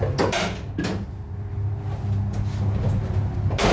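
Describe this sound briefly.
The 1988 Ford Ranger's 2.9 V6 idling steadily, just fired up on a newly replaced starter.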